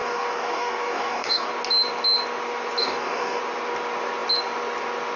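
Induction cooktop's control panel beeping: several short high beeps from about a second in, some with clicks, over a steady electrical hum. The hob is refusing to start, which the owner puts down to shorted rectifier diodes across its coil.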